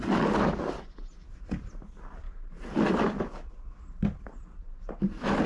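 Snow shovel scraping and pushing snow across a driveway, three strokes about two and a half seconds apart, with a single sharp knock between the second and third.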